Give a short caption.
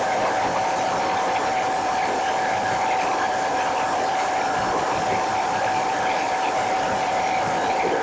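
Leaf blower running steadily, blowing onto a blower-motor wind generator: an even rush of air with a constant high whine.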